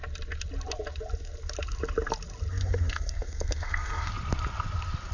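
Underwater sound picked up by a submerged camera: a muffled low rumble of moving seawater, dotted with many small clicks and bubble pops.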